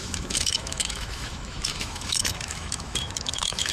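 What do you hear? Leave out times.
Scattered metal clinks and rattles of climbing hardware, such as carabiners and rigging gear, jangling several times over a low steady rumble.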